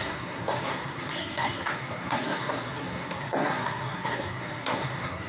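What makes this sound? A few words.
spatula on pot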